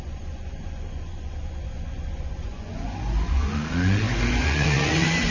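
Mazda RX-8's two-rotor Renesis rotary engine idling steadily, then revved up from about two and a half seconds in, the pitch climbing and starting to fall back near the end. The engine is running smoothly again after being cleared of a flood.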